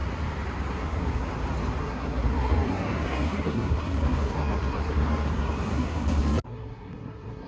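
Steady road traffic noise with a deep low rumble. It cuts off abruptly about six seconds in, leaving a much quieter background.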